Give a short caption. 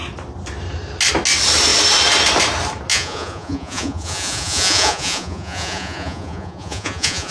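A man breathing hard through a set of barbell bench press reps.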